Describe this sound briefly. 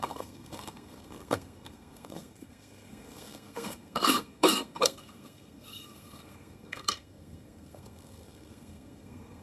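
Scattered clinks, knocks and scrapes of a metal screw lid being turned on and off a glass jar, with small steel watch parts rattling in the jar.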